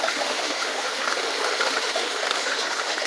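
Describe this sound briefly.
Mountain stream water cascading over rocks in a small falls, splashing steadily and close by.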